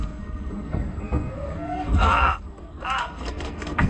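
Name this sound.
ride car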